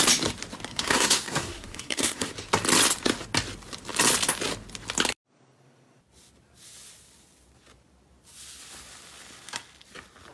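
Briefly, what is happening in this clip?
Hands stretching, tearing and kneading thick fluffy slime.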